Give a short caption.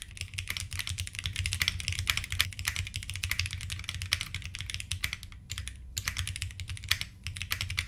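Steady fast typing on an Akko Monsgeek M1 mechanical keyboard with lubed Akko CS Jelly Black switches in a heavy aluminium case. The keystrokes come as a dense run of clacks, broken by a few short pauses, with no echo from the case, which is damped by foam strips in its base.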